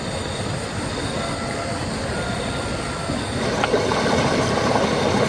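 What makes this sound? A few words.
stream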